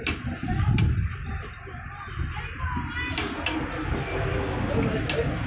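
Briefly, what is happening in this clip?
Toothbrush scrubbing the glass inside an aquarium, with irregular splashing and sloshing of the water and scattered small knocks against the glass.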